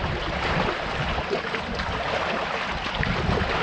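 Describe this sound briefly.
Wind buffeting the microphone over river water lapping against shoreline rocks: a steady rushing noise with an uneven low rumble.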